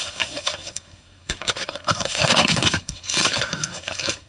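A VHS cassette being handled and taken out of its clear plastic case: plastic clicks, knocks and scraping, loudest in a cluster a little past halfway.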